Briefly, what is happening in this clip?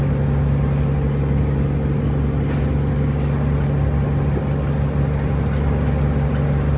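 Cummins N14 inline-six diesel of an International truck heard from inside the cab, running steadily while cruising.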